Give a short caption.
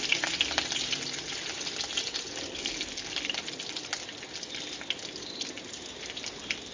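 Chopped ginger sizzling in hot coconut oil in an aluminium kadai.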